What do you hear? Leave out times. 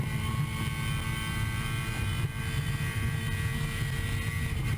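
Race car engine heard from inside the car, pulling under power with its pitch climbing slowly for most of the stretch.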